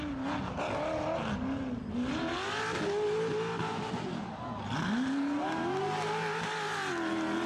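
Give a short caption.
Off-road race buggy's engine driven hard.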